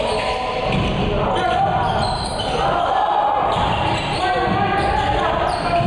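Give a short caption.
Basketball bouncing on a hardwood gym floor during play, mixed with the players' and spectators' voices and shouts echoing in the hall.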